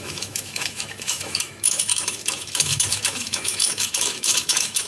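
Small metal faucet fittings clicking and rattling in the hands, a quick irregular run of light ticks, as the new faucet's lock nut is fitted on from underneath.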